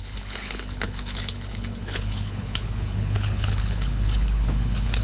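Packing tape and plastic parcel wrap crackling and tearing as the wrapping is cut open by hand, with scattered sharp crackles. A steady low hum runs underneath.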